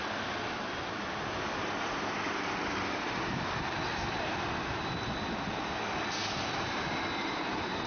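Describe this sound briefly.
Alstom Citadis low-floor tram approaching along street track, over a steady hum of city traffic.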